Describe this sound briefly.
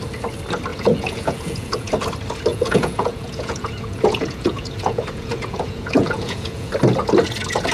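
Small waves lapping and slapping against the hull of a small fishing boat, with irregular knocks and clicks throughout.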